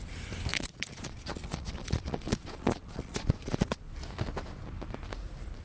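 Thin plastic packaging around a bread-shaped squishy toy crinkling as it is handled, in a dense run of sharp, irregular crackles that starts about half a second in.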